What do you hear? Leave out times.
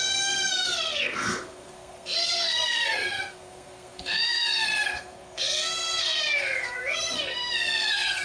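A litter of kittens meowing over and over: high calls that rise and fall, often overlapping one another, in runs with short pauses between them, over a faint steady hum.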